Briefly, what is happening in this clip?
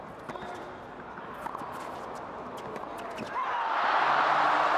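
Tennis ball struck back and forth with rackets during a rally, a series of sharp pocks over a quiet indoor arena.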